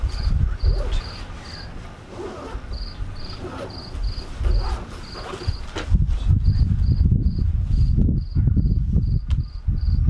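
Crickets chirping in a steady, even rhythm of about three to four chirps a second, with short pauses between runs, over a loud, uneven low rumble.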